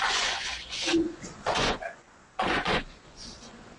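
Pizzas going into a home kitchen oven: a scraping rustle at first, one sharp clunk a little under two seconds in, then two more clunks in quick succession near three seconds.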